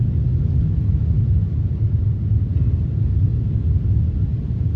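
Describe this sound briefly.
Steady low rumble of engine and airflow noise inside the cabin of a Boeing 747-8 airliner in flight, descending toward landing.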